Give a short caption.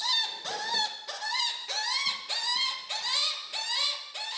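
Hatch-year male Cooper's hawk, held in the hand for banding, calling over and over.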